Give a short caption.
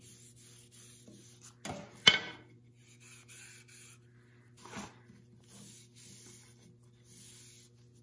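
A rag rubbing wipe-on polyurethane finish onto a small wooden picture frame, soft short strokes of rubbing one after another.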